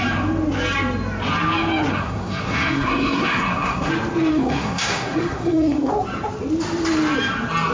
Via 1° Maggio, Bernate VA, Italia - Galli, galline e piccioni in concerto
11 December, ~15:00